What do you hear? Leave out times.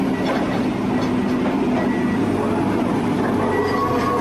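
Hydraulic piling rig's diesel engine and hydraulics working under load as the auger drills and is raised full of soil, the pitch rising and falling.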